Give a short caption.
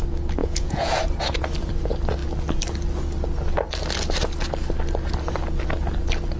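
Close-miked eating of strawberry crepe cake and whipped cream: a string of wet mouth clicks and smacks while chewing, over a steady low hum.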